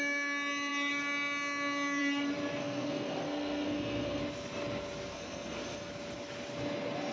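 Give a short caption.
Spindle of a 5-axis CNC wood router machining a curved wooden chair part.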